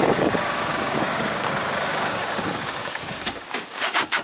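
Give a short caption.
Rushing noise with several louder swells.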